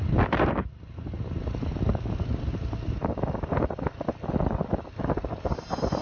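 Low rumble of a moving vehicle with wind buffeting the microphone in uneven gusts.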